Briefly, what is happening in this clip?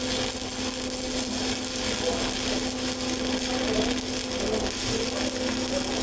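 Stick-welding arc from a 7018 electrode crackling and sizzling steadily while laying an overhead hot pass, over a steady low hum.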